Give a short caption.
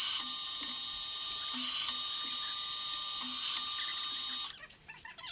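Metal lathe running while single-point cutting a thread on a metal workpiece.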